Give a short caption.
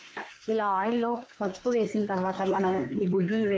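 Hot oil sizzling as peeled boiled eggs are laid into the pan to fry.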